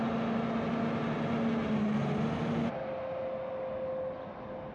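A vehicle engine running steadily with a held drone, cut off abruptly about two and a half seconds in, followed by a thinner, steady higher hum that fades near the end.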